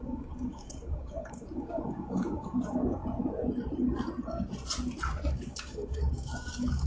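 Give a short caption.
Close-up eating of a seafood boil by hand.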